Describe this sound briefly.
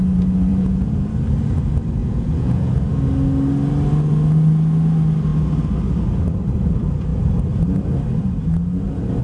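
Porsche 911 Carrera 4S (Type 991) flat-six engine rising and falling in revs as the car drifts on ice on studded tyres, over a steady low rumble from the tyres.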